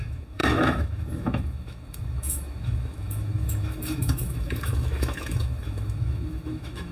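A sharp metal clank from a stainless-steel pressure cooker about half a second in. Later, a spatula stirs the thin goat meat curry in the pot: liquid sloshing and light knocks against the pot, over a steady low hum.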